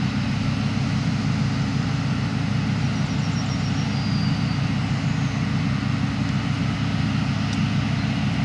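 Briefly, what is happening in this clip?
New Holland CX 5090 combine harvester running steadily at working speed as it harvests and unloads barley: a continuous low engine drone that holds an even pitch and level.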